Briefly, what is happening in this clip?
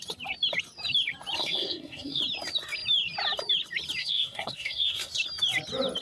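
Francolin chicks peeping.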